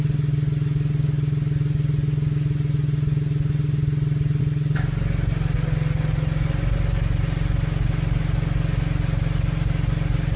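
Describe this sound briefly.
A car's aftermarket dual-tip exhaust muffler at idle, a steady engine note.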